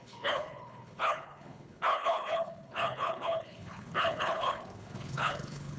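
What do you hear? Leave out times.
Golden retriever barking repeatedly up at a cat in a tree, about ten loud barks, several in quick pairs.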